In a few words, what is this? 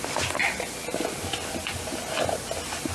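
handling noise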